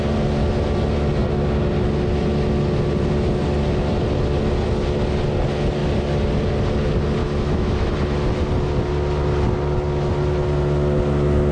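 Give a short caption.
Motor of a small open boat running steadily at speed, with wind buffeting the microphone.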